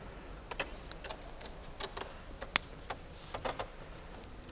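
Scattered light clicks and taps, a dozen or so at irregular spacing, the sharpest a little past halfway, over a faint steady low hum.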